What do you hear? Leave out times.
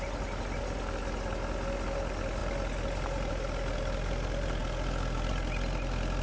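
1957 Buick Roadmaster's 364 cubic-inch V8 running at a slow idle as the car creeps along, growing gradually louder.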